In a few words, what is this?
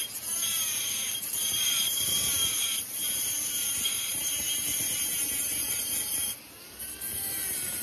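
rotary tool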